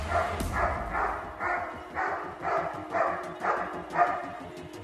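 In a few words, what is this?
dog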